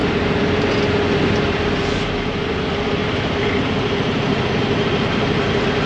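Semi truck's diesel engine running as the truck moves slowly, heard from inside the cab: a steady drone with a constant hum.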